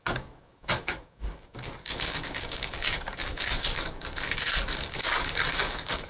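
A few light handling clicks, then, from about two seconds in, the wrapper of an Upper Deck hockey card pack crinkling and tearing as it is ripped open.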